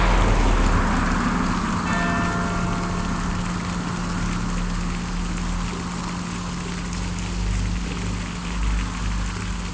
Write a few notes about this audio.
Manheim, village center, on a a bench near a fountain, church bells at 8pm. Manheim will dissappear from 2020 on because of the expanding opencast mining north, Tagebau Hambach. (Sony PCM D50, DPA4060)